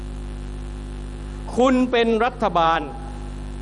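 Steady electrical mains hum from the sound system, heard on its own for the first two seconds and running on unchanged under a short spell of amplified male speech.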